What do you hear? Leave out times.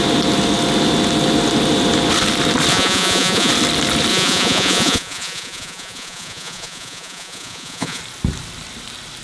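Ground beef-and-pork mince frying and being stirred in an oiled non-stick pan, sizzling steadily, with two louder spells of sizzling.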